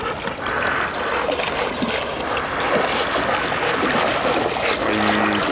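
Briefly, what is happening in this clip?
Two golden retrievers wading through shallow water, splashing irregularly with each stride as they come closer.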